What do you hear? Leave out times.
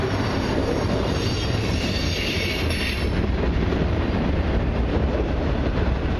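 Long freight train of autorack and tank cars rolling past at steady speed, its wheels running over the rails.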